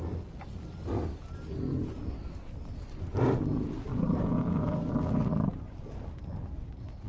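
European bison grunting: several short, low grunts, then a longer grunting call about four seconds in that lasts nearly two seconds.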